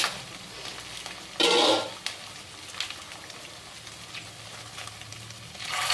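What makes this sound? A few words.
sizzling sauce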